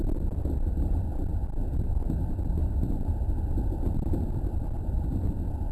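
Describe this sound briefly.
207 series electric commuter train running at speed, heard from inside the front cab as a steady, loud low rumble of wheels on rail.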